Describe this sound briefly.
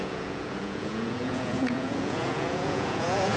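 Two-stroke Yamaha YZ250 motocross engine running at idle, its pitch wavering up and down.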